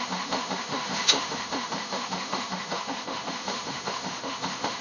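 Printer running as it prints a page: a rapid, even mechanical chatter with one sharp click about a second in.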